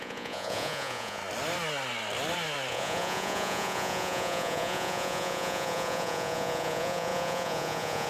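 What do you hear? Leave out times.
Two-stroke Stihl chainsaw cutting dry black locust logs.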